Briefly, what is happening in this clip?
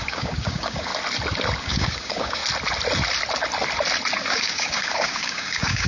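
Tall meadow grass swishing and crackling as it brushes past, a dense, steady rustle.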